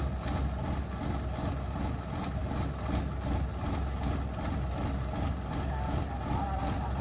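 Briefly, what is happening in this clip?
Diesel engine of the mud-bogged rice-harvesting machinery idling steadily, with no rise or fall in speed.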